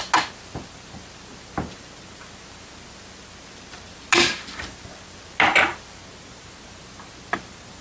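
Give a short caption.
Sharp clicks and taps of a metal pick against a plastic string-trimmer fuel tank as the fuel-line hole is worked open.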